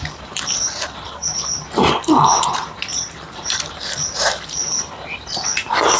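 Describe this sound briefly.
Close-up chewing and wet mouth sounds of people eating rice mixed with egg curry by hand.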